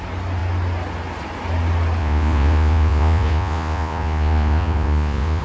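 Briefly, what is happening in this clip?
Street traffic at an intersection.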